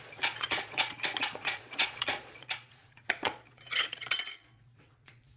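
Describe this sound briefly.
Direct drum of a GM TH400 automatic transmission being turned and rocked by hand to spline it onto the intermediate clutch frictions.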